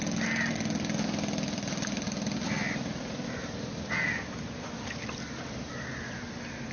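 An engine runs with a steady low hum that slowly fades, while a bird gives three short calls.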